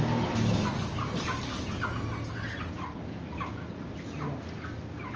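Chickens clucking: short, scattered calls from live birds held in crates.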